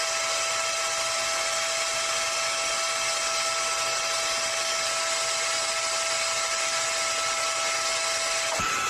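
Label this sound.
rotary tool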